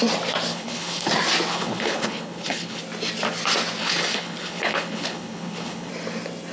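Handling noise from a book being lowered and set aside: scattered short rustles and small sharp clicks, about a dozen in all.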